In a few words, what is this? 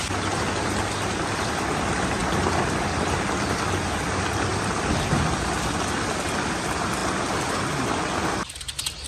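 rain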